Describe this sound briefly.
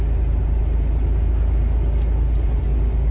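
Steady low drone of a semi-truck cruising on the highway, heard inside the cab: diesel engine and road noise.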